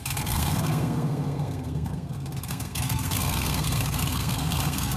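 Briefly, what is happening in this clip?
Chevrolet 5.3-litre LS V8 running loud.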